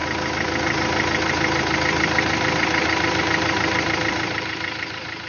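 An engine idling steadily, fading away near the end.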